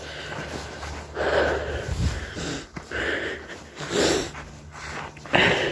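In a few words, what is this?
breathing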